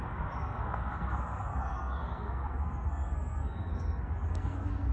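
Steady low rumble of a Volvo V60 T6 estate with its 3-litre engine driving along, tyre and engine noise, with faint bird chirps now and then.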